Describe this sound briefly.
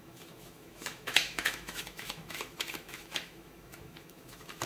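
Tarot cards being shuffled and handled.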